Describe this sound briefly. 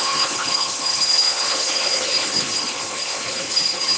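Motorized fogging sprayer running steadily, its high hiss of disinfectant mist carrying a motor whine that comes and goes, a little louder in stretches.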